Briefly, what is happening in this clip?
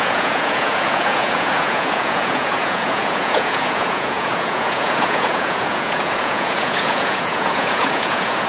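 Shallow river water rushing steadily over stones.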